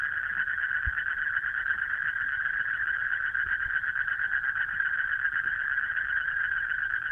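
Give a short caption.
A steady, unbroken chorus of night-calling animals, a dense high buzzing drone held at one pitch throughout.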